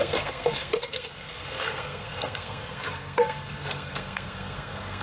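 A wooden spatula stirring chicken and curry paste in a large metal pot, scraping and knocking against the pot's side. Three sharp knocks ring briefly off the metal: about half a second in, and twice more later.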